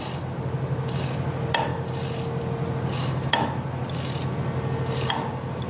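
Metal chain of a hand-pulled chain hoist clinking as it is hauled, in separate clinks a second or two apart. A steady low machinery hum runs underneath.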